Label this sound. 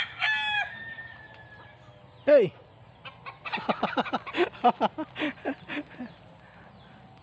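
rooster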